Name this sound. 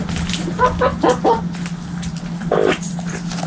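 chicken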